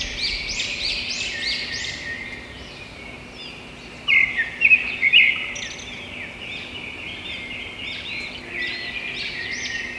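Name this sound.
songbird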